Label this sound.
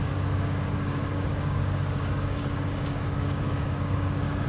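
excavator engine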